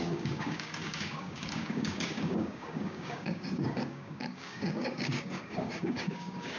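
Basset Hound and Italian Spinone puppy play-fighting: low grunts and growls mixed with scuffling, rustling and sharp clicks as they wrestle on a padded dog bed.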